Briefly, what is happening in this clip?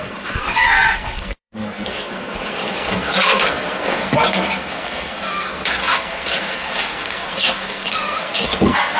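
Chickens clucking and calling in short repeated calls, over the sizzle of pork chops simmering in soy-and-Sprite adobo sauce in an aluminium wok. A metal spoon clicks and scrapes against the wok while stirring.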